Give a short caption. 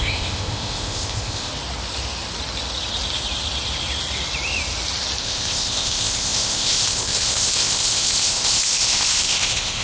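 Park ambience: small birds chirping and calling over a steady low rumble.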